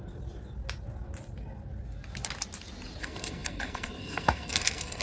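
Plastic and foil candy wrappers crinkling and crackling as they are handled, with many sharp clicks, starting about two seconds in. Before that, only a low steady rumble with a couple of faint clicks.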